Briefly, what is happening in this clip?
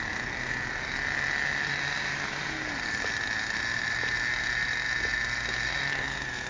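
Radio-controlled toy monster truck running on asphalt.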